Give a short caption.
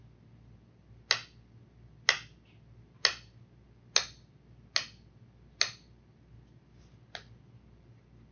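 Two plastic marker pens tapped together next to the open end of a tube.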